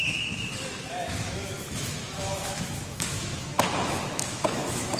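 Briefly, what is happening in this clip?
Echoing gym ambience: background chatter of voices, frequent knocks and thuds of balls bouncing on the hardwood floor, and several short high sneaker squeaks on the wood.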